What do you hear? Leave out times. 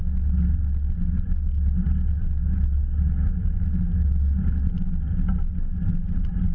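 Bicycle riding at speed on an asphalt road: a steady rush of wind over the mounted camera's microphone with low tyre rumble, unbroken throughout.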